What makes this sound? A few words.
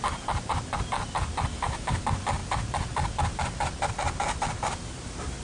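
paintbrush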